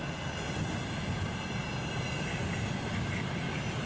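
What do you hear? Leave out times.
ChME3 diesel shunting locomotive's six-cylinder diesel engine running as it passes, growing louder as it nears.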